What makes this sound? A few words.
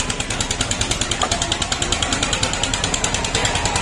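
machine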